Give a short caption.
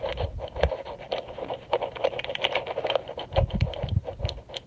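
Amplified scratching and rapid small clicks of a steel lock pick working the rotors inside an EVVA MCS magnetic cylinder lock.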